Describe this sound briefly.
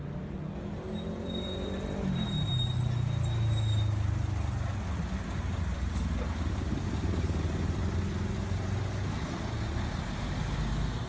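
Roadside city traffic at a bus stop. A large vehicle's engine runs close by.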